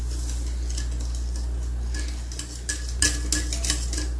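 Wire whisk stirring a runny batter in a glass bowl, its wires ticking against the glass in quick runs of clicks from about two seconds in, over a steady low hum.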